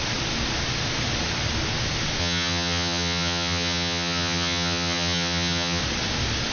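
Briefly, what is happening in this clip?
Steady rushing of a small waterfall pouring into a rocky pool.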